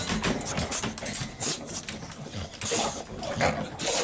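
Two excited bully-breed dogs in wire crates, making short noises and whines, with scrapes and rattles from their paws on the crate wire.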